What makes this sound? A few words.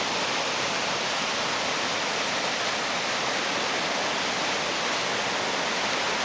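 rapids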